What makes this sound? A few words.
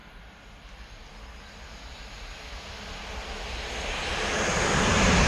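train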